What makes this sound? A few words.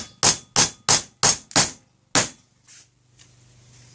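table saw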